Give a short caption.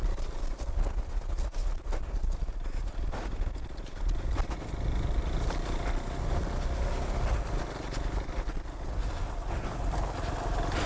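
Motorcycle engine running as the bike rides slowly over a loose, stony riverbed, with stones clattering and scraping under the tyres.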